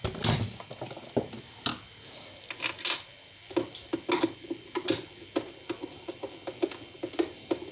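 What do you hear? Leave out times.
Irregular clicks and knocks of a stand mixer's plastic housing parts being handled and fitted back together.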